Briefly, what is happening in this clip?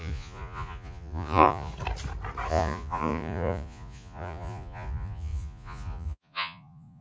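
Two Rottweilers play-fighting and growling and barking at each other.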